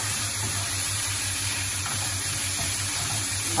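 Pork pieces sizzling steadily in hot oil in a wok, stirred with a wooden spatula.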